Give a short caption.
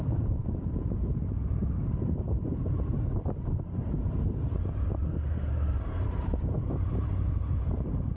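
Triumph Tiger 850 Sport's three-cylinder engine running at low speed as the motorcycle rolls slowly, a steady low drone that swells and eases with the throttle.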